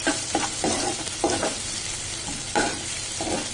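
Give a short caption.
Sliced onions frying in mustard oil in a karahi, sizzling steadily, just starting to brown. A metal spoon stirs them, with irregular sharp scrapes and clinks against the pan.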